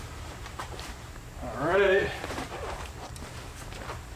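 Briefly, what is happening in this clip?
Tent fabric rustling and scattered light clicks and taps as the Pontiac Aztek factory tent is pulled down and its elastic cords are stretched and hooked.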